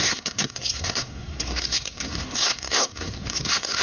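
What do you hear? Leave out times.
Packing tape and plastic wrapping being peeled and torn off a small gift box: a run of irregular crinkling, ripping and scraping noises.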